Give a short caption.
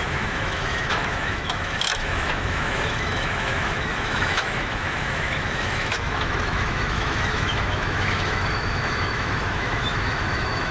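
Steam-powered portable sawmill running: a steady, loud mechanical din from the engine and the belt-driven saw.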